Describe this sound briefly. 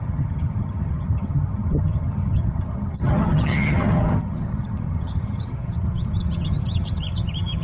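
Small birds chirping on and off over the low rumble of wind buffeting the microphone.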